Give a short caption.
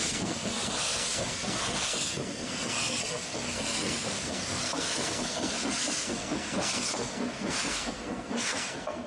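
Narrow-gauge steam train on the 3 ft gauge Isle of Man Steam Railway pulling its coaches past.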